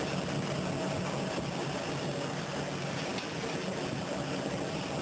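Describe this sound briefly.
Carpet-washing factory machinery running steadily.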